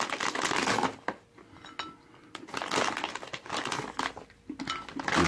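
Plastic snack bag crinkling in three bursts as a hand digs in and pulls out chocolate-covered pretzels, with light knocks as the pretzels are set on a ceramic plate.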